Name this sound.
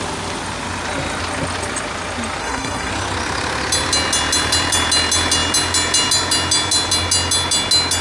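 crossing bell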